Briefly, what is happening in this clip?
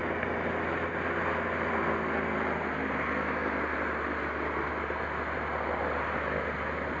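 Motorcycle engine running while riding, under a steady rush of wind and road noise, its pitch drifting a little as the throttle changes.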